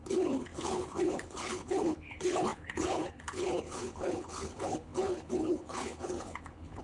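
Blended plum pulp being pressed and scraped through a fine metal mesh strainer with a spoon: a wet, rubbing scrape repeated about two or three times a second, dying away about six and a half seconds in.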